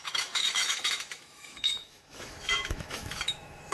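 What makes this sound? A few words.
metal rails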